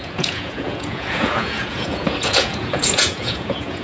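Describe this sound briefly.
Close-up mouth sounds of a person eating fish curry and rice by hand.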